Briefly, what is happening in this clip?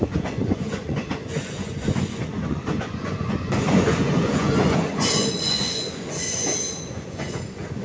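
ICF passenger coaches running on a curving line: steady rumble and clatter of the wheels on the rails.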